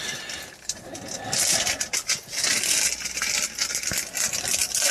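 Thin plastic zip-lock bags crinkling and rustling as they are pulled open and handled, in irregular bursts that pick up about one and a half seconds in.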